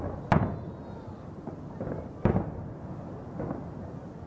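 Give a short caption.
Fireworks display heard from a distance: a string of sharp bangs from bursting shells.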